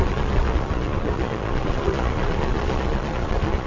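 Steam train hauled by Bulleid Battle of Britain class Pacific 34053 Sir Keith Park, heard from on board the train: a steady running rumble of wheels on rails.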